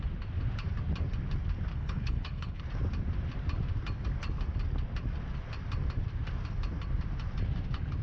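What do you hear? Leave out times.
Wind buffeting the microphone as a steady low rumble, with a rapid, uneven ticking or knocking running over it.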